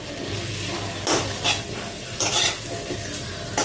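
A metal spoon scraping and knocking against a metal kadai as diced potatoes are stirred into a spiced masala, in about six separate strokes, the loudest about a second in.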